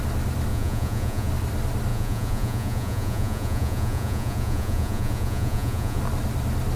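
1982 GMC C30 pickup's engine idling steadily on its own just after a freezing-morning cold start, heard loud inside the cab with its leaking exhaust. It is running rough enough to shake the truck.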